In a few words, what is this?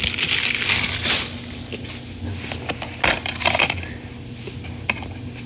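DVD case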